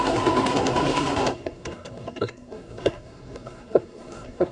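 Electric sewing machine stitching through layered fabric, its needle strokes in a rapid even rhythm over a steady motor whine, stopping abruptly about one and a half seconds in. After that, a few light clicks and taps.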